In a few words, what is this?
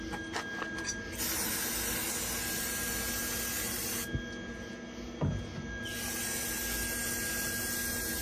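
spray can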